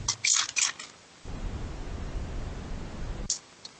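A few short, sharp clicks in the first second and one more about three and a half seconds in, over faint room noise.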